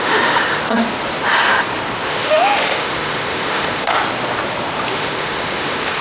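Soft sniffs, breaths and small mouth clicks from an infant chewing on a toy, with one brief rising coo about two and a half seconds in, over quiet room tone.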